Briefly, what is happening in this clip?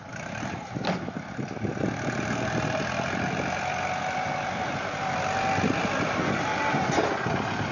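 Kubota compact tractor's diesel engine running under load as it pushes and grades soil with a front dozer blade.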